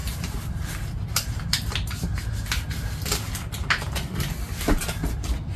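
Scattered small crackles and rustles of hands peeling the backing off self-adhesive Velcro strips and handling a carpeted caravan step, over a faint low hum.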